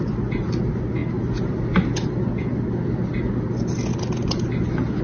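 Scissors trimming small pieces of printed paper: a few faint snips, one about two seconds in and a short cluster near four seconds.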